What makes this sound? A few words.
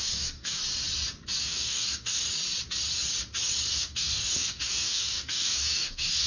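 aerosol spray can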